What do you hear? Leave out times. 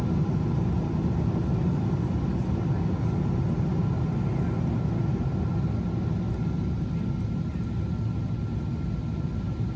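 Boeing 777 cabin noise on approach: a loud, steady rumble of engines and airflow.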